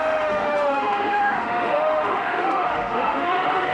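A man commentating into a microphone over a loudspeaker, with crowd noise beneath.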